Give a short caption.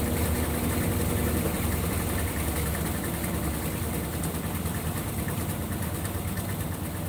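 Consul 16 kg top-load washing machine spinning its basket, a steady motor hum.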